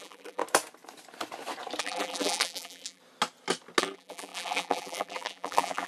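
Hard plastic toy parts being handled and pulled apart: irregular sharp clicks and clacks, with a stretch of rustling and crinkling about two seconds in.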